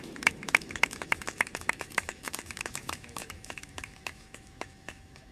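Scattered hand-clapping from a few spectators, quick at first, then thinning out and fading over about five seconds.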